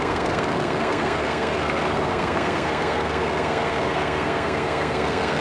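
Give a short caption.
Engine and propeller of an ultralight powered aircraft running steadily in flight, heard from on board, with a dense, even drone.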